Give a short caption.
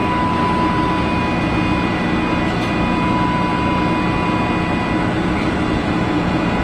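Older MBTA Red Line subway car running through the tunnel: a steady rumble with whining tones from the running gear.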